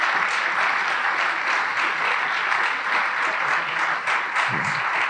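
Congregation applauding steadily, a dense crowd of hand claps.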